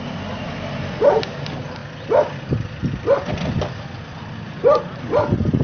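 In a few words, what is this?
dog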